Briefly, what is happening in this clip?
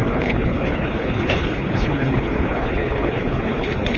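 Steady aircraft engine noise on an airport apron.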